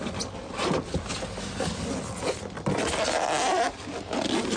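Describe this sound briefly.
Cardboard box of a new combi boiler being opened and handled: flaps scraping and rustling in irregular bursts.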